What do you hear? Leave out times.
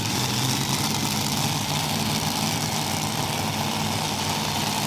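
The Kentuckian multi-engine modified pulling tractor's supercharged engines running at idle, a steady, dense engine sound that barely changes in pitch.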